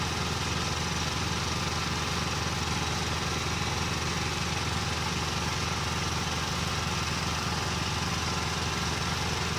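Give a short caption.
Engine of a traditional oil-well drilling rig running steadily, with a fast even pulsing.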